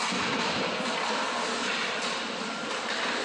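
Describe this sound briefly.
Ice hockey play in a rink: a steady scraping hiss of skates on the ice, broken by several sharp clacks of sticks and puck.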